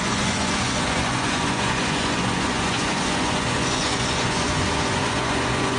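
Woodmaster WM-D200CNC-FR two-head, four-cutter CNC tenoning machine running: a steady hum of the spindle motors under an even whirring noise, with one light click about two and a half seconds in.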